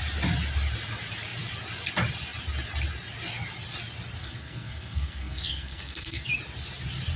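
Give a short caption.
Close-up sounds of eating by hand: fingers working rice and sambal in a clay bowl and mouth chewing, heard as scattered small clicks, squelches and short crunches.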